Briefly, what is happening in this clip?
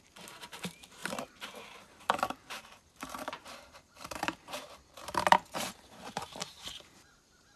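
Restored antique scissors cutting through corrugated cardboard.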